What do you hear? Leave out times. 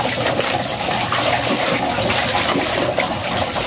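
Clothes being hand-scrubbed in a plastic basin of soapy water: continuous sloshing and splashing of water and wet fabric.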